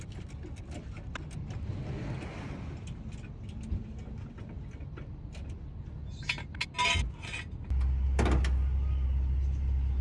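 Steady low rumble of a motor vehicle with scattered clicks and knocks; about seven and a half seconds in, a louder steady low hum sets in and keeps going.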